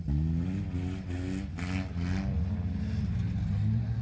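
Demolition-derby car engines revving hard as the cars shove into each other, their pitch climbing and dropping again and again, with a short harsh burst about one and a half seconds in.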